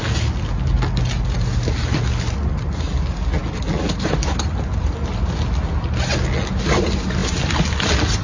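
Zipper on a heavy-duty canvas paddle-board carry bag being pulled open around the bag: a long run of fine, rapid zipper-tooth ticking and scraping.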